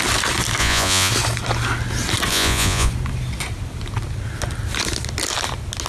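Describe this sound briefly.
Rustling and crinkling of packaging and paper as a clamp meter.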